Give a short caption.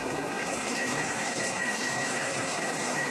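Old Monarch engine lathe running with its gears humming.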